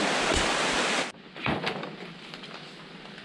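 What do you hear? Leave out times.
Digging at a burrow in forest soil: a few sharp knocks from a cutlass and hands working the earth over a steady rushing hiss.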